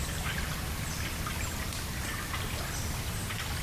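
Small water sounds: scattered drips and light ticks of trickling water over a steady low rumble.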